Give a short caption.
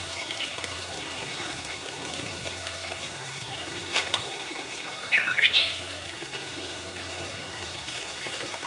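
Water running and trickling steadily.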